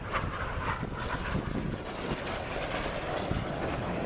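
Jet engines of Red Arrows BAE Hawk T1s flying past, a loud steady rushing roar that swells briefly about half a second in and again near the end.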